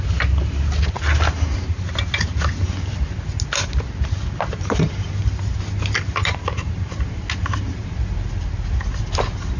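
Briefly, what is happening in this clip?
Scattered clicks and light knocks of a Kel-Tec RFB rifle's polymer and metal parts being handled and pressed together as the trigger assembly is pushed down into the stock, with a faint low rumble of hands moving on the gun.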